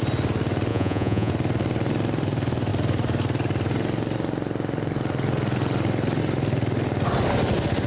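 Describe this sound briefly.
Small motorcycle engine running steadily as the bike rides along, heard close up from the handlebars as a loud low hum with a fast even pulse.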